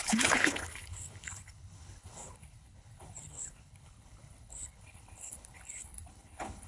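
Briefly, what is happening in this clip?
Water splashing.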